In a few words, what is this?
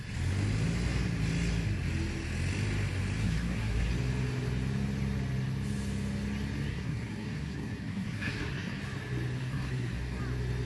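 vehicle engine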